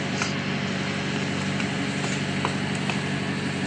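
Steady low hum of a cruise boat's onboard machinery running, with a few faint ticks over it.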